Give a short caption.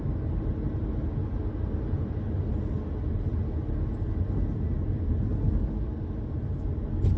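Steady low rumble of road and tyre noise inside a moving car.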